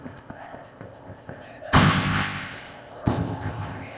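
A gymnast's run-up on the vault runway, then a loud bang about two seconds in that rings on and fades over about a second: feet striking the vault springboard. A second, weaker thud follows a little over a second later.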